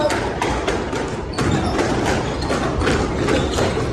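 A squash rally: a series of sharp knocks as the ball is struck by the racquets and hits the walls, with sneakers on the wooden floor.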